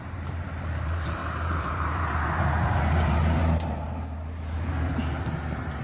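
A car passing on the street, its sound swelling and then fading about three and a half seconds in, with a few light clicks.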